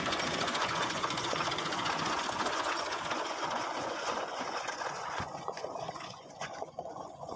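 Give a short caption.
Plastic toy dump truck's wheels rolling and rattling over gravel as it is pulled on a string, a steady gritty rattle with scattered clicks.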